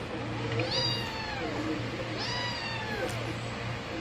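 Domestic cat meowing twice, two long calls about a second and a half apart, each falling in pitch.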